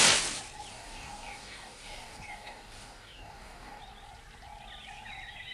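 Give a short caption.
Birds calling in a natural ambience.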